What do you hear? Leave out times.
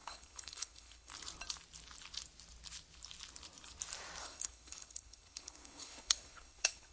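Close-miked chewing of a mouthful of rice and fried egg.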